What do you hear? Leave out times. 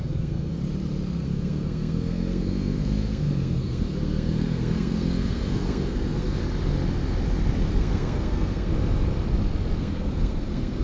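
Honda ADV150 scooter's 150 cc single-cylinder engine running under way through traffic, with wind rushing past.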